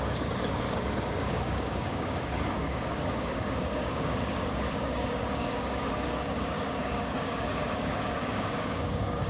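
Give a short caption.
Case IH 8260 Axial-Flow combine running steadily, its diesel engine and machinery making a continuous hum with several steady tones.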